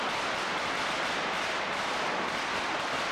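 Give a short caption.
Dense, continuous crackle of many firecrackers going off at once, an even rattle with no single bang standing out.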